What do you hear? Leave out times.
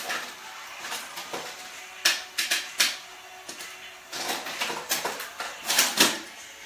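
Irregular clicks, taps and rustles of small objects being picked up, set down and moved about.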